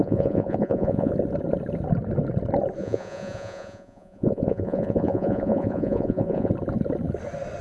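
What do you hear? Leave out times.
Scuba regulator breathing underwater.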